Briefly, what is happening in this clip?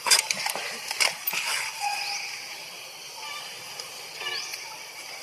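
Forest ambience.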